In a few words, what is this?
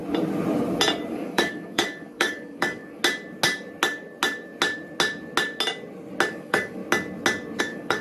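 hammer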